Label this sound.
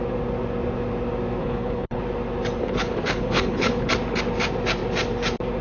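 spray bottle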